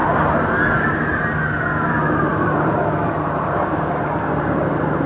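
Several police car sirens wailing at once, their slow rising and falling tones overlapping, over a steady low hum.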